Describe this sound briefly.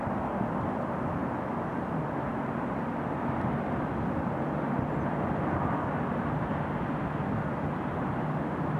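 Freight train rolling past: a steady rumble of wheels on rail.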